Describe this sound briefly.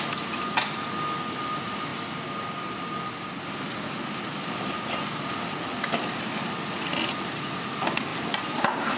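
Long-reach demolition excavator running steadily, with a thin steady whine, as its hydraulic crusher jaw breaks up a concrete building.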